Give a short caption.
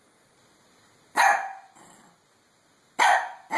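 Shih Tzu barking in short, sharp single barks with pauses between.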